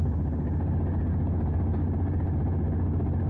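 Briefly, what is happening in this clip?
Euro 3200 diesel-electric locomotive running steadily under way, heard from its cab: an even, unchanging low engine drone with rumble.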